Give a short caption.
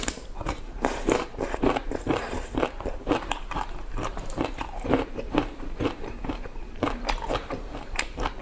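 A person biting and chewing pieces of bamboo shoot, a dense run of crisp crunches throughout.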